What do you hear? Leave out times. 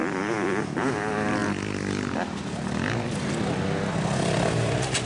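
Motocross sidecar outfits' engines revving hard over the track's jumps, the pitch climbing and falling again and again as the throttle is opened and shut, with more than one machine heard at once.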